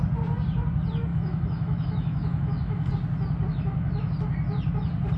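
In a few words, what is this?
rooster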